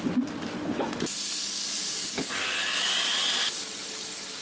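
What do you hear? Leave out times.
Steady hiss of air flowing through a high-altitude full pressure suit's supply hose and helmet.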